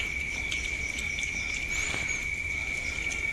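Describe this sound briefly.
Several cats licking and chewing wet cat food from a pouch, faint wet smacking and clicks, over a steady high-pitched insect trill.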